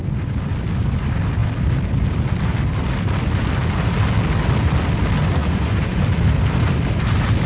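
Snow avalanche rumbling: a steady, deep rumble of snow cascading down a mountainside, growing slightly louder about a second in.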